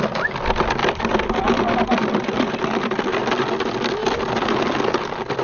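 Continuous loud clattering and rattling: many rapid knocks over a steady low hum, noise made on purpose as a distraction to get a puppy used to loud sounds.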